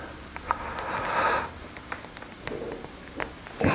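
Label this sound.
breathing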